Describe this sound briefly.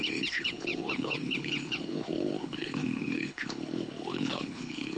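Low voice chanting rhythmically on one steady pitch.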